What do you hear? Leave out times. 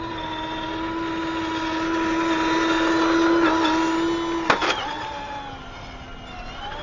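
RC4WD Ford Raptor scale truck's electric motor and drivetrain whining as it drives over gravel.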